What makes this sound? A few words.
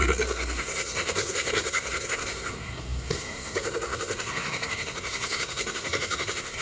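pencil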